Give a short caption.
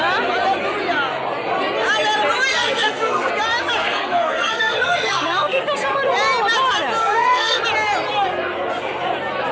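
A crowd of many people talking and shouting over one another in a reverberant church hall: the uproar of a scuffle breaking out in the congregation, heard through a phone recording.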